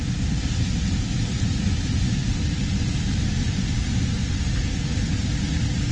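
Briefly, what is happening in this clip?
New Holland CR9090 tracked combine running steadily under load while harvesting corn with its 16-row corn head: a continuous engine and machine drone with a steady low hum.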